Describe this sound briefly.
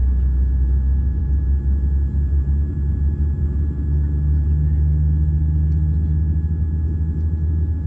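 Heavy low rumble inside the cabin of a Boeing 787-8 on the ground.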